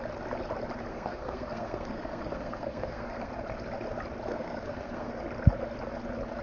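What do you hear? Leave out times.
Drinking-fountain water jet running and splashing steadily over a macaque's hands and mouth.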